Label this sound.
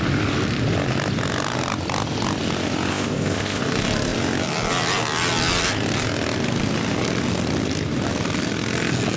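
motorcycle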